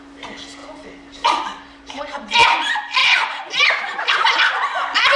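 Several girls shrieking and squealing excitedly, mixed with laughter, the high voices starting loud about two and a half seconds in after a quiet opening with a faint steady hum.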